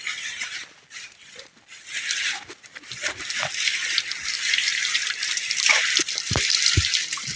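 Two dull knocks of green bamboo poles being handled, close together about six and a half seconds in, with faint clicks and a steady high hiss underneath.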